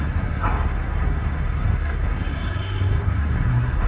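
Steady low rumble of road traffic with short vehicle horn toots, one just over half a second in and a fainter, higher one around two and a half seconds in.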